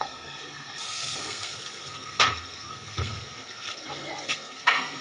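Meat hitting a hot pan of masala and sizzling, the hiss swelling about half a second in. A few sharp knocks against the pan as it is stirred in, the loudest about two seconds in.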